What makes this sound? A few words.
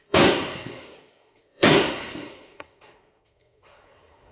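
rifle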